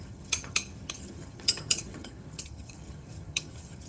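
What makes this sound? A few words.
knitting needles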